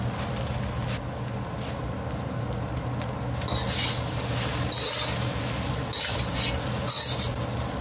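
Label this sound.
stir-frying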